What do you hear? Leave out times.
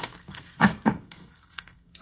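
A deck of tarot cards being shuffled by hand: a series of short, irregular card swishes and rustles.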